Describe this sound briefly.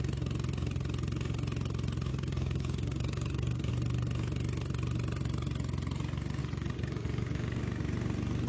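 A 2005 Triumph Rocket III's 2.3-litre inline three-cylinder engine idling steadily just after a cold start, through an open-style muffler with only a light baffle.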